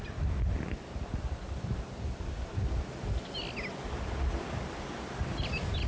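Low, uneven rumbling and knocks of handling and movement close to the microphone, with a few faint, short bird chirps.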